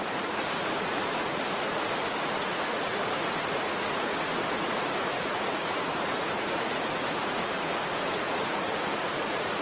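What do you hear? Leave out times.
Steady rain falling, an even hiss that doesn't change through the whole stretch.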